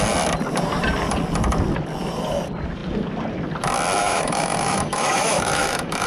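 Mainsheet line running through a Barton ratchet block on a Laser dinghy, the ratchet's pawl clicking in a fast buzz. It comes in bursts: one at the start and two more about four and five seconds in.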